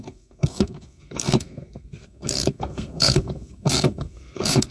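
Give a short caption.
Socket ratchet wrench clicking in quick strokes as the seat mounting bolts are turned.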